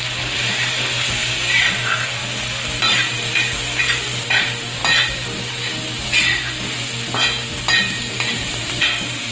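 Metal spatula scraping and tapping across a flat metal tawa, stirring chopped onion, green beans and peas frying in butter, over a steady sizzle. The strokes come irregularly, about one every half second to second.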